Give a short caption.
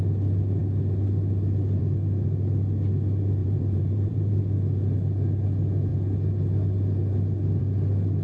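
Cabin noise of an ATR 72 turboprop airliner in flight, heard from a window seat beside the propeller: a loud, steady low propeller drone with a faint high whine, unchanging throughout.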